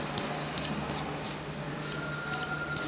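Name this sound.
insect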